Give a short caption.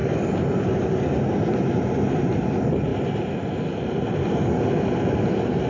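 Homemade diesel oil burner firing into a foundry furnace: a steady rushing roar of compressed-air-atomized diesel burning, driven by a blower fan.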